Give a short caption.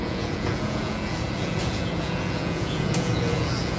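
Steady low mechanical rumble, like a running engine.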